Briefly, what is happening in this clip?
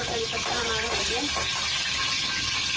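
Chopped garlic and curry leaves sizzling in oil in an aluminium karahi, while a metal ladle stirs and scrapes against the pan with repeated sharp clinks.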